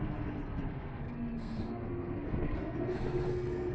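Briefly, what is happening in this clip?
Karosa B931 city bus running along the road, heard inside the passenger cabin.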